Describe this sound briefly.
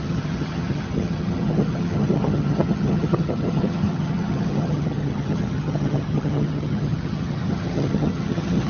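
Motorcycle engine running at a steady speed while riding past slow-moving traffic, with wind rumbling on the microphone.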